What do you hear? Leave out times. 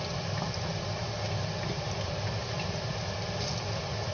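A steady mechanical hum over garlic and green chillies frying gently in olive oil in a stainless steel pot.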